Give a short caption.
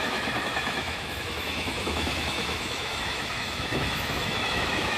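EF66 electric locomotive hauling a container freight train through a station.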